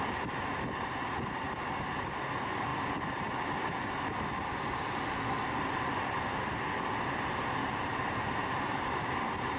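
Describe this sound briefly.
Steady cabin noise inside a third-generation Acura TL, an even hum and hiss that holds unchanged throughout.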